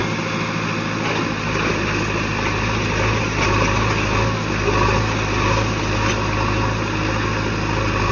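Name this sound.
engine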